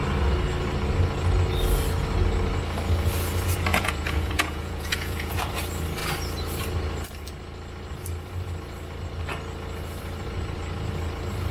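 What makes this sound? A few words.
motor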